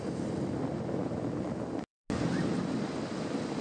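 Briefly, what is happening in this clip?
Wind blowing across the microphone on an open riverbank, a steady low rumbling hiss.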